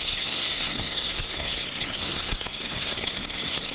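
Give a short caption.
Stick (shielded metal arc) welding: the arc of a flux-coated electrode crackling and sizzling steadily as it runs a horizontal fillet weld on rusty steel plate.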